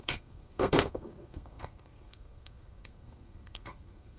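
Origami paper being folded and creased by hand: a few short crackles, loudest about a second in, then scattered faint ticks.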